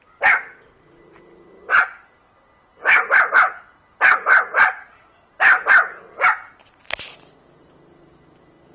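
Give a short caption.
A four-month-old German hunting terrier (Jagdterrier) puppy barking in sharp yaps, singly and in quick runs of two or three, again and again with short pauses between.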